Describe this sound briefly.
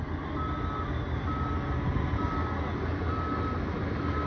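Diesel engines of SHANTUI bulldozers and a tipping dump truck running with a steady low drone.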